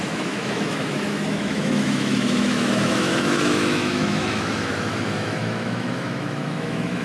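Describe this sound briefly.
Road traffic.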